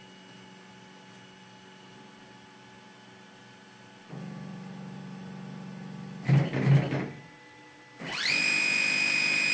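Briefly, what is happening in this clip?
Stepper motors driven by a four-axis microstepping driver.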